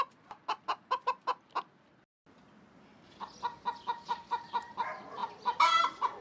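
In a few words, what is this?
chicken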